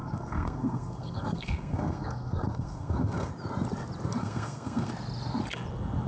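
A ridden horse's hooves striking a sand arena surface, a run of dull thuds several times a second as it trots.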